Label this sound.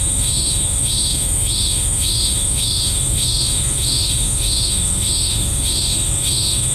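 cicada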